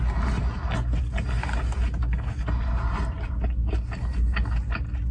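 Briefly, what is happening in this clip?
A person biting into and chewing a mouthful of gyro close to the microphone: small irregular wet mouth clicks and smacks over a low steady hum in a car's cabin.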